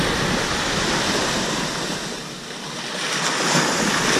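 Small waves breaking and washing up onto a sandy beach. The surf eases a little past the middle and swells again near the end.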